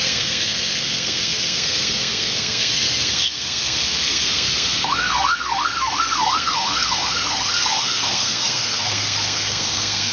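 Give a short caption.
Heavy rain and tyres hissing on a wet road as traffic passes, a steady wash of noise throughout.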